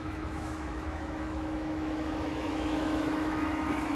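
A Land Rover Defender 110 running while parked: a steady whirring hum with one held tone, growing a little louder in the second half.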